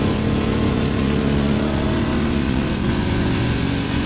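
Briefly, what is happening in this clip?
A small engine running loud and steady.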